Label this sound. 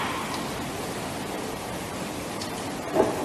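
room noise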